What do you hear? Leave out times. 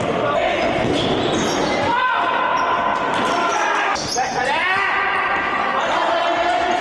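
Futsal ball kicked and bouncing on a hard sports-hall floor, with players shouting to each other.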